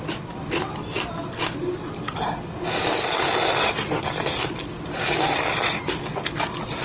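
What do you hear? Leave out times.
Close-up mouth sounds of a person eating ramen noodles.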